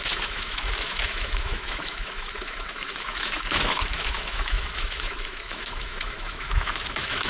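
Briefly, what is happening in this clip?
Dry tree branches rustling and cracking as a man climbs among them and works at the limbs. Many sharp snaps sound over a steady hiss, with wind rumbling on the microphone.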